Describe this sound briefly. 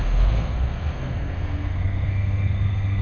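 Cotton module truck's engine running steadily as it unloads round cotton modules off its back.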